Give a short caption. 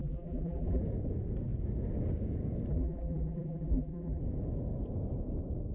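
Wind buffeting the camera microphone: a steady, loud, low rumble.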